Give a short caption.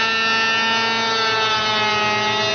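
Electric hand planer running at full speed with a steady, high-pitched whine as it is pushed across a walnut end-grain cutting board, shaving the surface level.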